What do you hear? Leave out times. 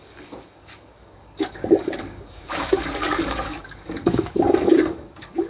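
A crucible being dunked into a metal bucket of runny calcium carbonate slurry and lifted out again.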